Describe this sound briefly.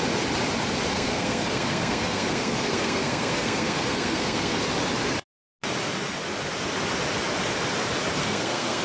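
Mountain stream cascading down a rocky waterfall.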